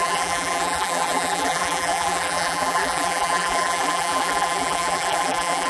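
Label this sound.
heat gun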